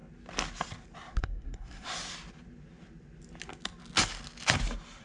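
Taped brown paper mailer being handled and slit open along its top with a blade. Paper and tape crinkle and tear, with a rasping stretch about one and a half seconds in and several sharp clicks and knocks.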